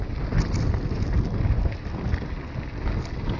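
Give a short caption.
Iron Horse Unity 3.2 mountain bike's tyres rolling over loose gravel, a steady crunching rumble scattered with small clicks and rattles, with wind buffeting the microphone.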